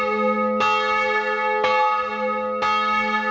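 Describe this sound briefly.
Single bronze church bell with strike note A-flat (as'), cast by Rudolf Perner of Passau in 2006, swinging and ringing.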